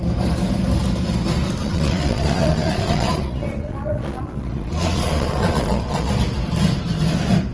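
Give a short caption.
Excess carpet being cut off along the base of a wall after stretching: a blade drawn through the carpet backing in repeated scratchy cutting strokes, with short pauses between runs.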